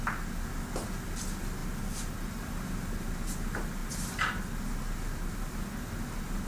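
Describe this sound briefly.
Steady low room hum with scattered short taps and scrapes of chalk writing on a blackboard.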